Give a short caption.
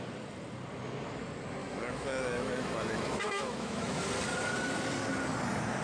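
Mercedes-Benz semi-trailer truck driving past close by.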